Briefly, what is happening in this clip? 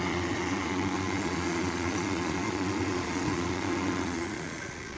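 Komatsu PC210 excavator's six-cylinder diesel engine running steadily under hydraulic work as the machine digs and lifts soil.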